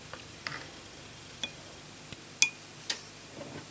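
A handful of faint, sparse clicks and taps from a metal teaspoon and a clear plastic cup being handled while dry plaster putty is spooned into the cup. The loudest tap, a little past halfway, rings briefly.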